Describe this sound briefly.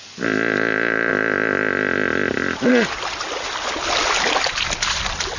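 Hippopotamus call: a loud, deep, drawn-out bellow with a wavering pitch, ending in a short gliding honk.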